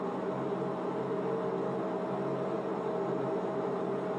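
Steady appliance hum with a few constant low tones, from a running motorized household appliance.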